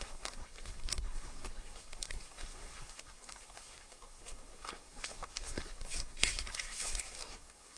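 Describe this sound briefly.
A dog eating leftover scraps off a plastic cutting board at close range.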